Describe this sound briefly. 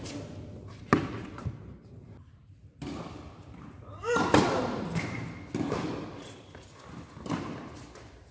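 Tennis rally on an indoor court.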